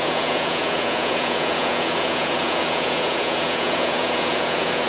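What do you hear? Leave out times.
Cabin noise of a 1960s four-seat light airplane in flight: the engine and propeller's steady, really loud drone, mixed with rushing air.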